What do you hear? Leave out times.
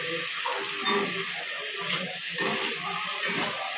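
Spiced potato chunks sizzling in oil in a steel kadai while a flat metal spatula stirs them and scrapes and clinks irregularly against the pan, the masala being sautéed.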